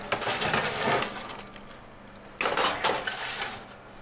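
Foil-lined metal baking sheet scraping on an oven rack as it is turned around, with the aluminium foil crinkling. The sound comes in three spells, the first opening with a sharp knock.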